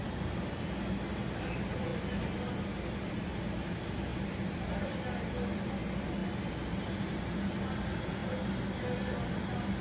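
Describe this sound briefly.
Fire truck engines running steadily.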